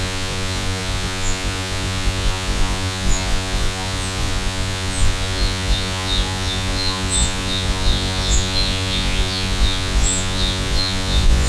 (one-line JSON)
{"title": "Aukštadvario seniūnija, Litauen - Lithuania, countryside, at lake", "date": "2015-07-05 08:00:00", "description": "In the morningtime on a mild sunny summer day at a lake. The sounds of the morning birds, wind waves crossing the lake and mving the reed, a plane crossing the sky.\ninternational sound ambiences - topographic field recordings and social ambiences", "latitude": "54.62", "longitude": "24.65", "altitude": "156", "timezone": "Europe/Vilnius"}